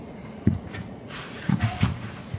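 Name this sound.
footsteps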